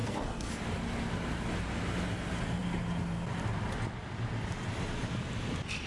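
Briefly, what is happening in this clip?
Steady engine and road noise heard from inside a moving car's cabin.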